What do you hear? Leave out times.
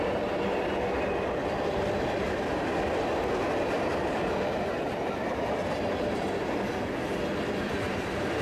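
A mixed freight train's cars rolling past on the rails.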